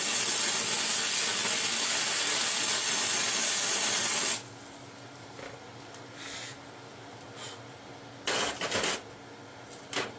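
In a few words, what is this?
welder, hammer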